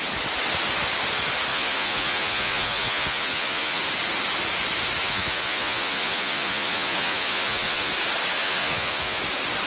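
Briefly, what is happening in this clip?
High-velocity pet dryer blowing a steady rush of air into a dog's thick white coat, parting the fur down to the skin to blow out the undercoat. A thin high whine sits over the air noise.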